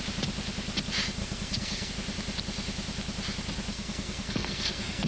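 An engine running steadily with a low, rapid, even throb, a few faint clicks over it and a thump near the end.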